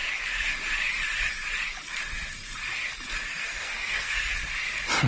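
Shallow sea water moving over a rocky shore, a steady wash with a constant high hum running through it. Near the end there is a short, loud, falling voice sound.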